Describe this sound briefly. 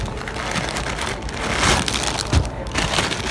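Wrapping and clear plastic packaging crinkling in the hands as gifts are unwrapped.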